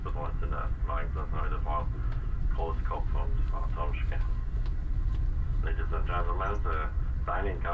radebau/ naundorf, in the train, announcement
announcement in train while approaching dresden
soundmap d: social ambiences/ listen to the people - in & outdoor nearfield recordings
15 June, 10:00